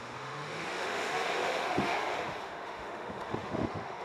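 2020 Ford Explorer ST driving past on a wet road. A faint engine note near the start gives way to a rush of tyre and wind noise that swells over the first second or two, then eases off, with a few light knocks near the end.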